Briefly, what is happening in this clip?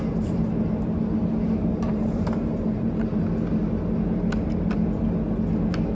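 Steady machine hum, with a low tone, from the water refill equipment, and a few faint clicks and knocks as bottles are handled.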